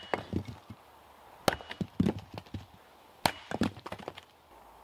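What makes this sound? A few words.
axe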